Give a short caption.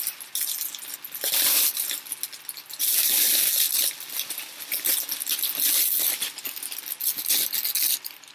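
Clear plastic wrapping being pulled and torn open by hand, crinkling and rustling in irregular bursts.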